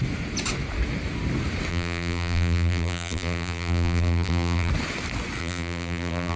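Strong wind buffeting the microphone in gusts, strongest about four seconds in, over choppy harbour water slapping at the floating docks and moored hulls. A few light knocks are scattered through.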